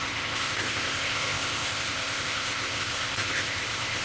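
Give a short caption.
Chopped tomatoes and onions sizzling in a steel kadai over a steady low hum, with a few light clinks of a steel ladle against a pan.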